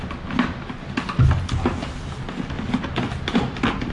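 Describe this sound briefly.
Screwdriver backing out the visor screws on an O'Neal Sierra II helmet: irregular small clicks and ticks of the tool and screws against the plastic shell and visor.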